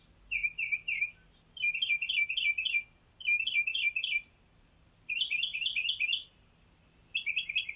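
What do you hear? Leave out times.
A bird chirping in rapid trills.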